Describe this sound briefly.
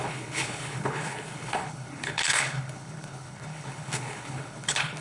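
Hard plastic parts of a Dyson DC37 vacuum cleaner being handled and pressed together by hand: scattered light clicks and knocks.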